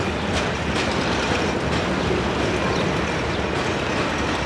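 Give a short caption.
Freight train of CSX gondola cars rolling past, with a steady rumble of wheels on rail.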